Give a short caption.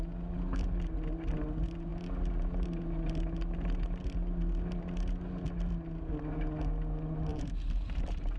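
Car engine running at a steady high pitch over heavy tyre and wind rumble on a dirt track, with many sharp ticks of gravel striking the car.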